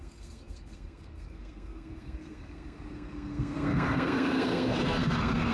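Modern low-floor electric tram approaching and passing close by on ballasted track: a faint distant rumble swells sharply about three and a half seconds in into loud wheel-on-rail rolling noise, with a faint steady humming tone under it.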